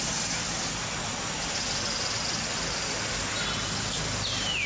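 Outdoor ambience: a steady low rumble of distant traffic under a constant hiss, with one falling high-pitched call near the end.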